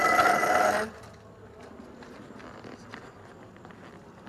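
Metal dumpster-enclosure gate giving a loud screech, several high tones at once, that cuts off abruptly about a second in. Quieter scuffing follows.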